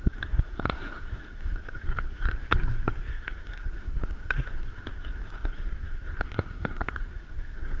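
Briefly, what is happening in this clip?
Mountain bike riding fast down a rough dirt trail: a steady low rumble of wind on the microphone, with frequent rattles and clunks as the bike goes over bumps.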